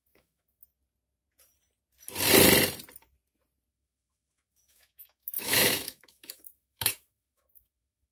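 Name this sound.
sewing machine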